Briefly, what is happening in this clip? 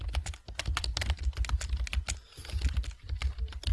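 Typing on a computer keyboard.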